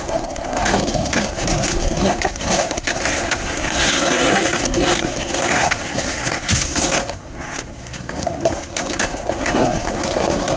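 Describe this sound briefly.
Skateboard wheels rolling on rough asphalt with a steady rumble, broken repeatedly by sharp wooden clacks of the tail popping and the board landing on flip tricks.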